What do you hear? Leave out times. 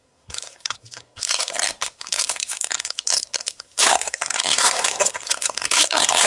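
Foil trading-card pack wrappers tearing and crinkling, with cards rustling as they are handled.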